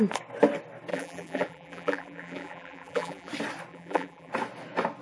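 Irregular clicks, knocks and scrapes from working a Christmas tree stand's screw loose while the tree and its branches are handled.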